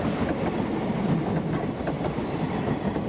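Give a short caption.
A JR West 381 series six-car electric limited express train running through a station without stopping.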